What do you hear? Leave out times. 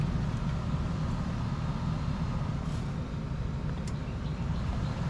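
Steady low hum and rumble of running air-conditioning equipment.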